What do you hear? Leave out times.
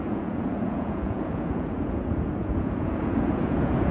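Military fighter jet engine noise, a steady loud rush with no distinct tones.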